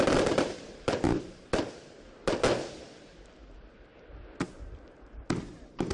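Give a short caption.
Compound firework cake firing a continuous barrage.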